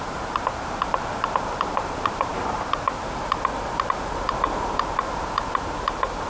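Rapid short ticks, about three to four a second and unevenly spaced, from the buttons of Eachine EV800 FPV goggles being pressed over and over to step through bands and channels by hand. The goggles' search button is broken and they are not picking up the video transmitter.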